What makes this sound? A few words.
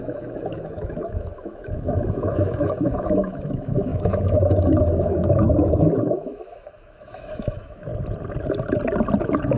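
scuba bubbles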